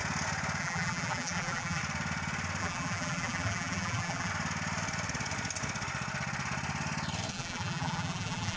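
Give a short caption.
Mini tiller's small petrol engine running under load as its rotary tines churn through hard, sticky soil. The engine note wavers up and down a few times.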